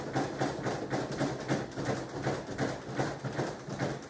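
Rapid, even pounding on a house's doors and walls, about four or five blows a second, with a steady low hum beneath.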